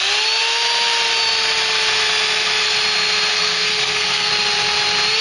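Remington Limb N Trim RM1425 8-amp electric chainsaw starting up on the trigger and cutting through a white birch log at a steady pitch. Near the end the pitch lifts briefly, then the saw winds down and stops.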